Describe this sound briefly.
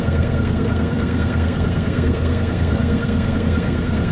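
Isuzu KC-LV bus's V8 diesel engine idling steadily while the bus stands still, heard from inside the cabin.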